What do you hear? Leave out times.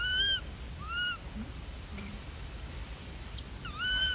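Infant long-tailed macaque giving three short, high-pitched coo calls, each rising and falling.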